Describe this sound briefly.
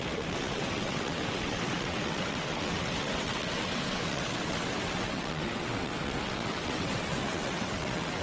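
Steady rush of a mountain creek's flowing water.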